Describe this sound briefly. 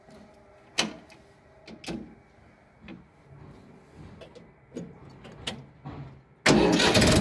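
A few knocks and clicks as someone climbs onto a Swaraj 843 XM tractor.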